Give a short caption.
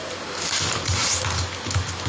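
Typing on a computer keyboard.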